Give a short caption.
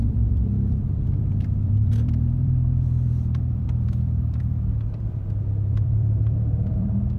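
Car engine and road noise heard from inside a moving car's cabin: a steady low drone that swells and eases a little as the car drives.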